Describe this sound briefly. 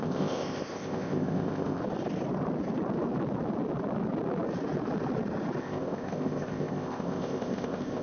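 Airbus A320-214 airliner's CFM56 jet engines running as it rolls out along the runway after touchdown: a steady, loud rushing noise that holds throughout.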